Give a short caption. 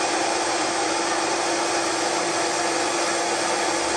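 Blender motor running steadily with a constant hum, blending silken tofu into a thick sauce.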